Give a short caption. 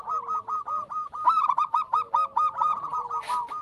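Zebra doves (perkutut) cooing.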